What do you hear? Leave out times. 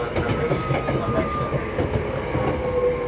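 Keikyu old 1000-series electric train running.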